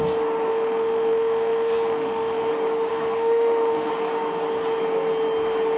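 Canister vacuum cleaner running with a steady motor whine and rush of air while its floor nozzle is run over a dog's coat.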